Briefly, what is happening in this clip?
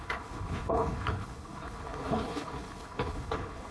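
A hammer knocking on wooden boards of an overhead roof frame: several irregular sharp knocks.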